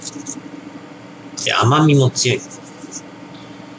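Marker pen scratching out short, quick strokes on a small whiteboard. About two seconds in, a brief voiced sound, like a short word or hum, is the loudest thing.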